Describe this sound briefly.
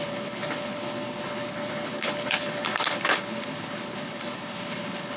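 Scattered light clicks and ticks of plastic binder pages and card sleeves being handled.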